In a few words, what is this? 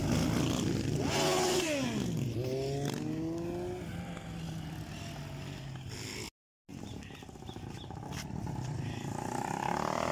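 motorcycle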